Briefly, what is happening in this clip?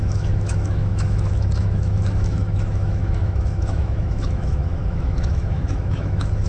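Close-miked eating with the bare hand: fingers mashing and scooping rice from a plate and mouthfuls being chewed, with many small wet clicks and smacks, over a steady low hum.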